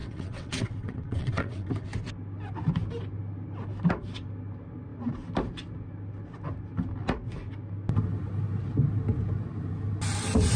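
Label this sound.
knife chopping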